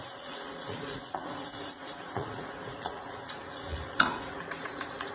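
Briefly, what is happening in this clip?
A wooden spoon stirring rice as it toasts in a hot stainless-steel pot for risotto.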